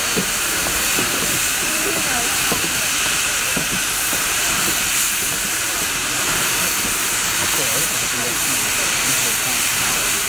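Western Maryland No. 734, a 2-8-0 steam locomotive, venting steam from the top of its boiler with a loud, steady hiss.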